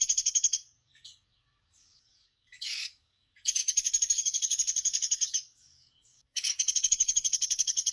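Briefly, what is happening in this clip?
Pelatuk beras, a small woodpecker, calling from its cage.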